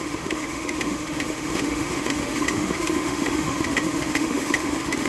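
Electric stand mixer running steadily with its flat beater creaming butter and sugar in a metal bowl, a motor hum with a light tick repeating about three times a second.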